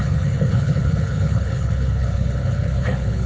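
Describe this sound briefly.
Hitachi ZaXis 110 excavator's diesel engine running steadily with a low rumble.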